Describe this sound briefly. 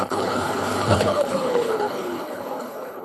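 Metal lathe running and turning a steel bolt with a carbide insert cutting tool: a steady motor hum and whine under the cutting, changing abruptly a few times.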